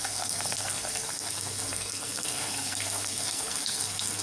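Breadcrumb-coated corn cutlets deep-frying in hot oil: a steady sizzle with scattered pops and crackles.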